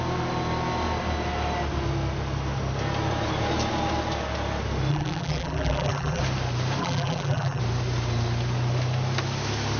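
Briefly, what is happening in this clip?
Side-by-side UTV engine running as it is driven over a rough dirt trail, the engine note rising and dropping repeatedly with the throttle.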